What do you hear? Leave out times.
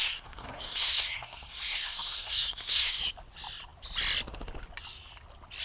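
European starling fledglings calling: a dense stream of harsh, raspy begging calls, many in quick succession and overlapping.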